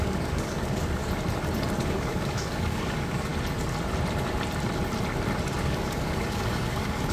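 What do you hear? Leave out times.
Large pot of chickpeas, tomatoes and spices in broth cooking on the stove, a steady even hiss of liquid simmering over the burner.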